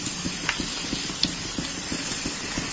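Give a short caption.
Chicken spring roll deep-frying in hot oil: a steady sizzle of dense, rapid crackling pops.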